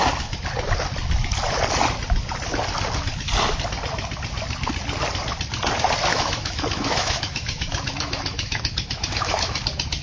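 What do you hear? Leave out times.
Water splashing and sloshing as a bamboo cone fish trap is plunged again and again into shallow muddy water.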